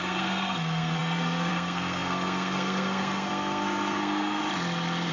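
Decatted Mercedes-AMG GT Black Series twin-turbo flat-plane-crank V8 running steadily on a chassis dyno under gentle load while warming up. Its pitch steps down slightly about a second in and again near the end.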